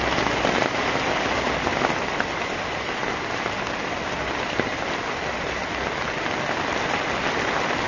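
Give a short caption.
Heavy rain pouring steadily onto a wet paved road, an even, unbroken hiss.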